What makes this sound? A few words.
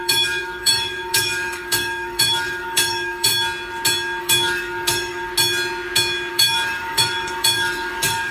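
crossing bell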